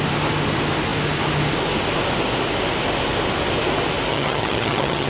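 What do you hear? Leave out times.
Steady, dense whirring noise of running knitting machinery.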